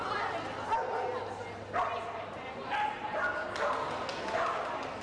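Bearded collie barking repeatedly, about once a second.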